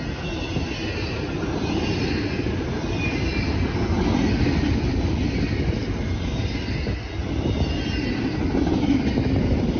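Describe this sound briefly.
Long intermodal freight train's cars passing close at speed: a steady rumble of wheels on rail.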